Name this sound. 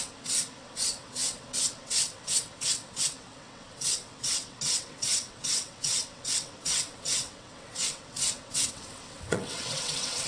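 wire brush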